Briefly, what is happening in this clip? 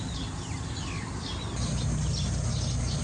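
Outdoor ambience of small birds chirping and twittering.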